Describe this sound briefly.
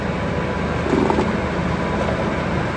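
Dean Smith & Grace Type 21 heavy-duty lathe running, its motor and geared headstock giving a steady hum with a faint steady whine above it.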